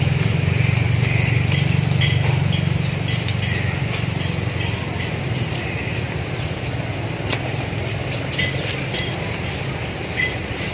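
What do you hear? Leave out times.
Outdoor garden ambience: insects chirring steadily at a high pitch.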